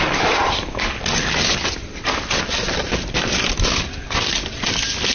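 Paper crinkling and rustling in irregular crackles as a printed wiring-plan sheet is handled and spread open.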